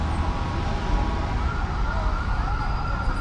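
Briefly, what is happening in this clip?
A siren sounding one steady high tone over the rumble of city street traffic.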